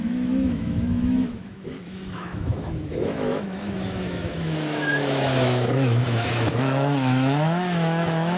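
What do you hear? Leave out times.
Rally cars driven hard on a tarmac stage, one after another: engines revving high and dropping again and again through gear changes and lifts.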